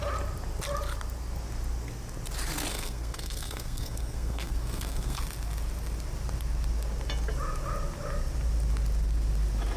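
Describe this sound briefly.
Sturgeon chunks on skewers sizzling over hot charcoal, with scattered crackles and a low steady rumble.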